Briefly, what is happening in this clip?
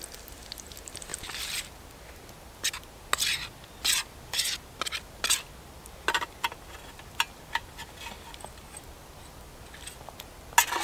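A metal utensil scraping and clinking against camp pans and a plate as fried food is dished up, in short scraping passages among many sharp clicks.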